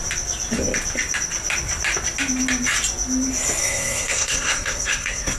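Knife tapping and scraping against a steel plate while cutting a soft block of cooked besan into pieces, many short sharp clicks. Behind it, a steady high-pitched pulsing trill, like an insect's chirring.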